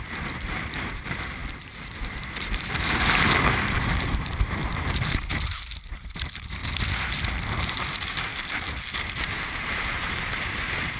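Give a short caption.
Gale-force mountain wind buffeting a GoPro's microphone.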